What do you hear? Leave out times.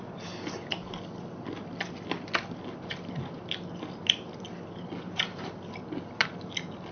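Close-miked chewing of pork curry: wet mouth clicks and smacks at an irregular pace.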